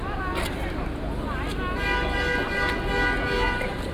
köln, bismarckstr., karneval - nubbel burning
burning of the nubbel, a poor scapegoat resonsible for all hidden and forbidden pleasures during carnival time.
(tech note: olympus ls5, okm2 binaural)